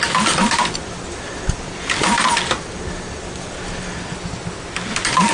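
Ticking, clattering noise from the timing chain and valve train of a rebuilt Mazda 3.0L DOHC 24-valve V6 as the crankshaft is turned by hand with a breaker bar. It comes in three short bursts: at the start, about two seconds in, and near the end. No oil has yet reached the cams, and the noise may come from the valve train being a little dry.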